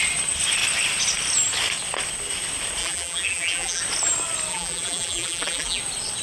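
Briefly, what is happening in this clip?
Outdoor garden ambience with birds chirping intermittently and a steady high-pitched whine.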